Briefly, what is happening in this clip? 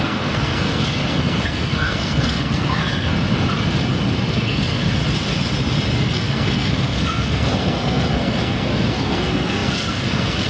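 Open-top freight wagons rolling past at close range: a steady, loud rumble of steel wheels on rail, with clacking over rail joints and scattered brief squeals of wheel flanges on the curving track.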